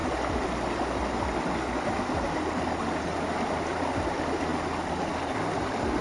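Shallow mountain creek running over rocks: a steady babble of flowing water.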